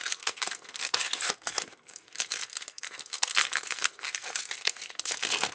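Foil wrapper of a Pokémon Primal Clash booster pack being crinkled and torn open by hand: a dense, uneven run of crackles that stops just before the end.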